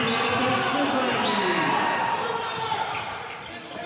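A basketball being dribbled on a hardwood court in a large, nearly empty gym, with a few sharp ticks and players' voices calling out on the court.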